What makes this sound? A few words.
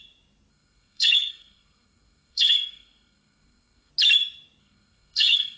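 budgerigar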